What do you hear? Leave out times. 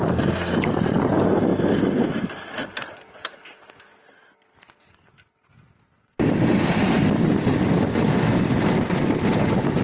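Riding a motorcycle: steady wind buffeting the microphone over the engine and road noise.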